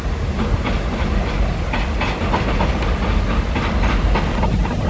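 Seoul Subway Line 4 electric train running past, its wheels clattering over rail joints and points with a steady low rumble and many irregular clicks starting about half a second in.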